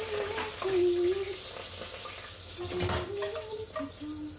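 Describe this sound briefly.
Chicken frying and sizzling in a pan on a gas stove while a wooden spatula stirs and knocks against the pan.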